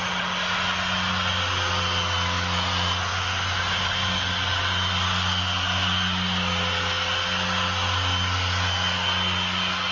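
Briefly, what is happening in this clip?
Harbor Freight dual-action polisher with a 5.5-inch orange foam pad running steadily against a boat's gel coat hull, a constant motor whine, as it cuts and polishes out oxidation.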